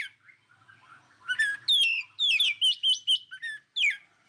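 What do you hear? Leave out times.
Oriental magpie-robin singing loud phrases of rapid, varied whistled and chattering notes, separated by short pauses; some phrases carry a long, thin, high held note.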